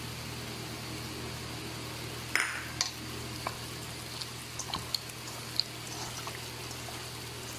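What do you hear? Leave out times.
Light clicks and handling sounds over a steady low hum while raw chicken is mixed in a metal bowl.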